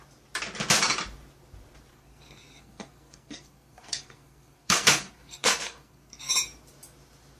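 Plastic food-storage containers and dishes clattering on a metal tray as a lid is pulled off and side dishes are set out: a series of separate knocks and clatters, with a couple of short ringing clinks.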